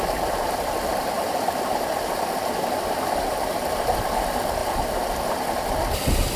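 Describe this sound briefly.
Mountain stream rushing and splashing over rocks.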